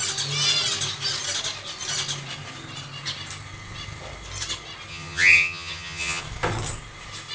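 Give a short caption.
Zebra finches chirping and calling in quick runs of short, high notes.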